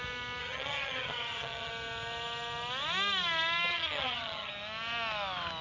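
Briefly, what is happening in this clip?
Electric ducted-fan motor of a radio-control F-16 model jet whining, its pitch rising and falling repeatedly with the throttle as the model taxis.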